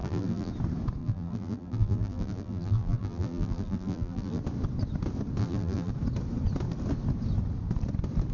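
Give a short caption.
Aerial fireworks bursting in a dense, rapid-fire barrage, the booms overlapping into an unbroken rumble with no pause between shells.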